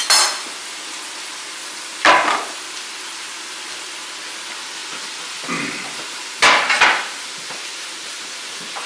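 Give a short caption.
A metal baking pan and other kitchenware knocking on a granite counter.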